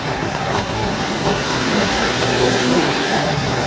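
Steady vehicle traffic noise, with an engine note swelling in the middle as a motor vehicle passes.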